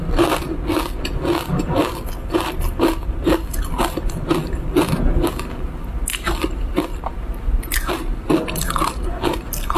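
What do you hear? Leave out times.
Close-miked crunching and chewing as a person bites into a crumbly green powder-coated block, with many short, crisp crunches one after another.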